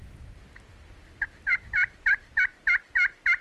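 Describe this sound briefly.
Turkey yelping.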